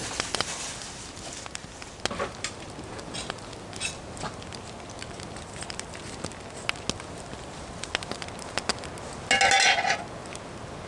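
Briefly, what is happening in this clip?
Campfire crackling, with scattered clicks and clinks of cooking gear being handled.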